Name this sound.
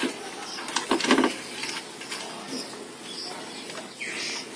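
handling noise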